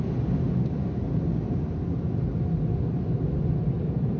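Car wash air-dryer blowers running with a loud, steady rush, heard from inside the car during the drying stage at the end of the wash.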